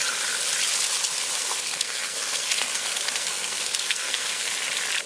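Eggs and meat sizzling and crackling in hot oil on a Coleman camp griddle, with fresh eggs just cracked onto it. The sizzle drops abruptly to a quieter level near the end.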